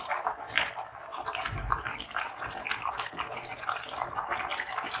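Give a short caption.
Thick tomato sauce simmering and spluttering in a non-stick frying pan while a silicone spatula stirs it: a faint, dense crackle of small pops and wet scrapes.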